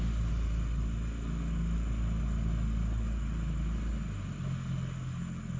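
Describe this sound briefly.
Motorboat engine running steadily, unseen on the river.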